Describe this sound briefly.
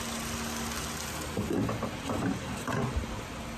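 Pork pieces sizzling in hot oil in a stainless steel pot, searing before the stew is simmered.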